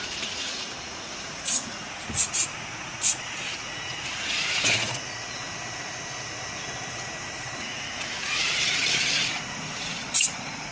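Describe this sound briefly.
Small DC gear motors of a two-wheeled robot car whirring steadily.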